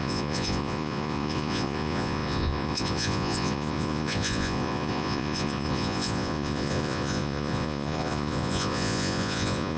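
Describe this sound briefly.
Small metallic clicks and scrapes of a hook remover working a hook free inside a walleye's mouth.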